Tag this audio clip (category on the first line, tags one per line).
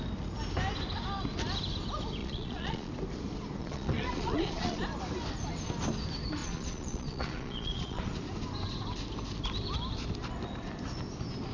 Soundscapes > Nature
data-to-sound
phenological-recording
artistic-intervention
Dendrophone
modified-soundscape
nature
field-recording
sound-installation
weather-data
soundscape
raspberry-pi
alice-holt-forest
natural-soundscape